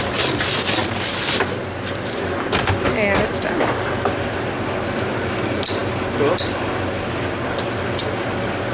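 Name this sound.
broom cutter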